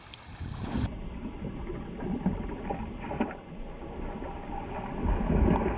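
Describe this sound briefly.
Water sloshing and splashing around a sea kayak as it capsizes and the paddler rolls it back upright, over steady wind buffeting the microphone.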